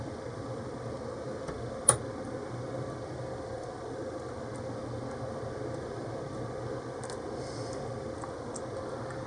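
A hook pick and tension tool working the pins of a brass Cocraft 400 pin-tumbler padlock: faint metallic ticks, with one sharp click about two seconds in and two more clicks at the very end, over a steady low hum. The pins give little feedback, "just not talking".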